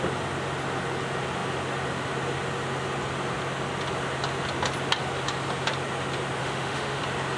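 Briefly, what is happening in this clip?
An engine running steadily under outdoor background noise.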